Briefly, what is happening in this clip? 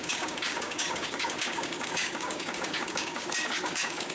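Old Blackstone stationary diesel engine running, with sharp metal clinks from a wrench working on its exhaust stack.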